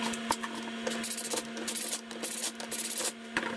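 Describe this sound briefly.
Irregular clinks, knocks and scrapes of machined metal motor parts, an impeller disc and a base plate, being handled and fitted together by hand on a plywood board.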